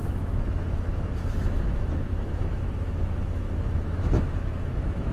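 Yamaha Ténéré 700 motorcycle's parallel-twin engine running steadily as the bike rides along a gravel track, with a constant low drone and rushing noise.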